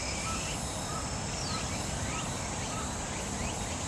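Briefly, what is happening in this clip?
Japanese wagtail giving short, sharp calls now and then over the steady rush of stream water, with a thin, steady insect buzz.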